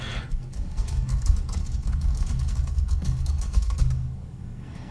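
Typing on a computer keyboard: a quick run of keystrokes entering a short commit message. It starts about half a second in and stops about a second before the end, over a faint steady low hum.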